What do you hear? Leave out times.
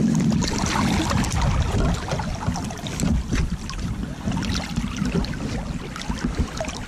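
Shallow creek water splashing and trickling as hands work in it while handling a small rainbow trout, with many irregular small splashes and knocks over the steady run of the stream.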